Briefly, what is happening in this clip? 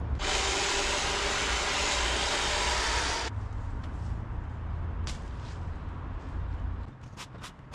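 Stihl leaf blower idling with a low hum.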